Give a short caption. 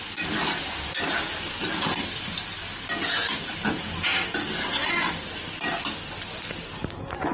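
Penne in tomato sauce sizzling in a metal pan while a metal spoon stirs and scrapes through it in quick, repeated strokes.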